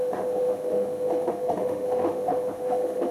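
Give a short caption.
Hoover Optima OPH714D washing machine tumbling a wet, sudsy wash load: a steady motor whine from the turning drum, with the clothes and water splashing as they drop.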